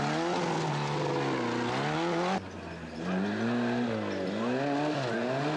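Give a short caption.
Rally car engines revving hard through a gravel corner, the pitch rising and falling with throttle and gear changes.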